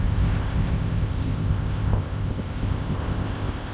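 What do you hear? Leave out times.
Wind rumbling steadily on the microphone of a camera carried on a moving fixed-gear bicycle, with a few short ticks.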